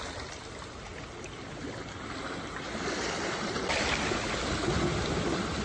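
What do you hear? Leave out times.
Small sea waves washing in over rocks and shingle at the shoreline.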